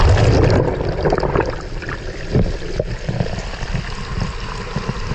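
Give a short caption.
Water sloshing and gurgling close to the microphone, with two louder surges and a run of sharp clicks and knocks in the later part.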